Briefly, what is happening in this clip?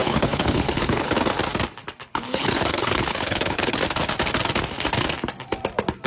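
Tuned sports-car exhausts revving hard.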